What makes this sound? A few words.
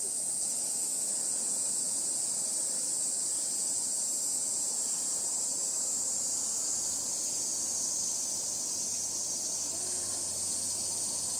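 insects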